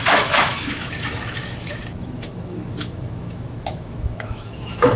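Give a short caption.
Boiled soba noodles being drained in a handled mesh strainer over boiling water.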